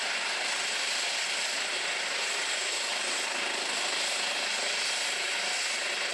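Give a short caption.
Helicopter running on the helipad before take-off, its turbine engines and turning rotors making a loud, steady noise with a constant high whine.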